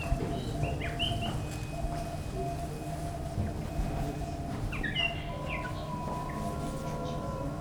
Soundscapes > Indoors
Birds and Human Voices - Biennale Exhibition Venice 2025
A mix of birds singing and experimental sounds which are drone-like, metallic and low frequency Sound recorded while visiting Biennale Exhibition in Venice in 2025 Audio Recorder: Zoom H1essential